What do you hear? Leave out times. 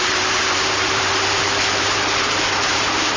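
Steady rushing wind noise on the onboard action camera's microphone of an open Locost race car at speed.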